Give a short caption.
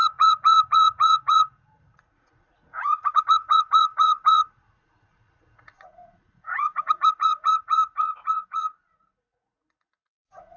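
Female zebra dove (perkutut) calling to attract males.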